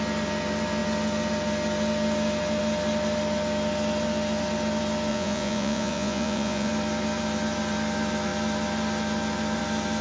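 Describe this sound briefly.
Sandblasting cabinet in use, its blast gun stripping rust from a steel bayonet.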